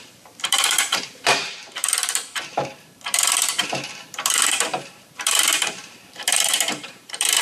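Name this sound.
ratchet wrench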